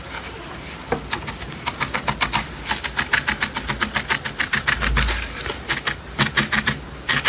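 A felting needle stabbing repeatedly into wool as it is felted onto a needle-felted doll's shoulders, making quick crisp ticks several times a second, with a short pause about five seconds in.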